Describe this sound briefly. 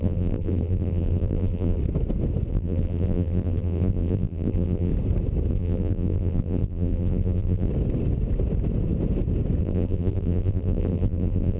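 Steady low rumble of wind buffeting the microphone on a Honda Gold Wing motorcycle riding at road speed, with engine and road noise mixed in.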